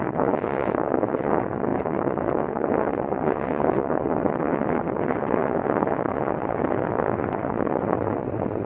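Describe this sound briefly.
Wind rushing over the microphone of a camera on a moving gravel bike, with the tyres rolling over a dirt path and frequent small rattles and knocks as the bike goes over bumps. A steady low hum runs underneath.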